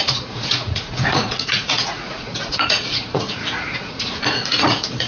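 Chopsticks and ceramic plates and bowls clinking and clattering as food is picked up and moved around the table, in short sharp clicks at an uneven pace.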